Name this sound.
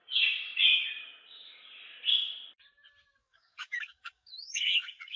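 baby bird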